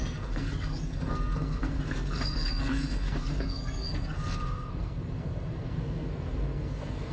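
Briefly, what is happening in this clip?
Kobelco 350 excavator's diesel engine running steadily as the machine moves.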